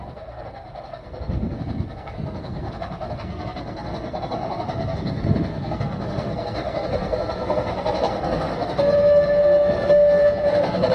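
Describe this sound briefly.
A train hauled by Andrew Barclay steam tank locomotives approaching and passing close by.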